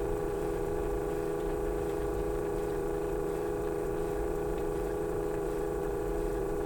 Kochanowskiego, Poznan - tape deck
recorder placed against a tape player. sound of the tape motor running and swish of the tape on the heads. (roland r-07 internal mics)